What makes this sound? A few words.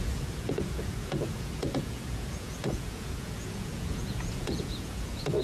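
clicks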